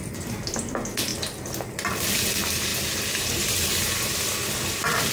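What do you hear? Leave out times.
A spatula stirring and scraping melting butter in a stainless steel frying pan.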